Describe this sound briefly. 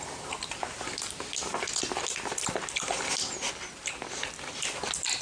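Close-miked tongue licking sticky honey off a small glass plate: a continual run of wet licks, smacks and mouth clicks.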